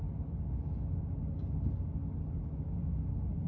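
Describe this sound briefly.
Steady, low running noise of a Class 158 diesel multiple unit, heard from inside the carriage as the train travels.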